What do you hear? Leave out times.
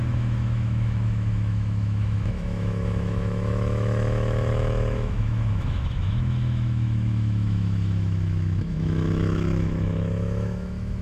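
Yamaha MT-07's parallel-twin engine, fitted with an Akrapovic titanium exhaust, under way with revs climbing and falling several times as the throttle is opened and rolled off, with brief drops in the engine note between pulls. Wind rush runs underneath.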